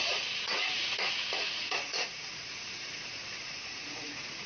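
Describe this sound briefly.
Onions, garlic and peas sizzling in oil in a metal wok, with a steady frying hiss. A metal spatula clicks and scrapes against the pan in three runs of quick strikes as the vegetables are stirred.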